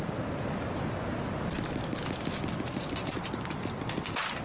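Plastic seasoning shaker shaken over a trout on aluminium foil: a fast rattle of seasoning granules from about two seconds in, with a brief louder rustle near the end.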